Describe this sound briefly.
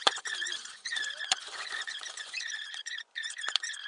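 Kitchen handling sounds from food prep: scattered clicks and knocks of containers and a package being handled.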